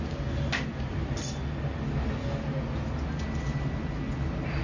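Steady low rumble of street traffic, with a couple of light handling clicks about a second in.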